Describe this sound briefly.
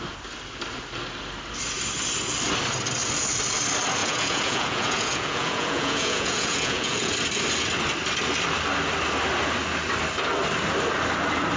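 A 2012 Ford F350's 6.7 Power Stroke diesel V8 running as the truck plows snow with its Fisher XLS blade.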